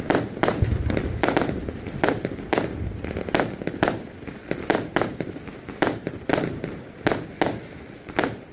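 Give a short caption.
Fireworks going off.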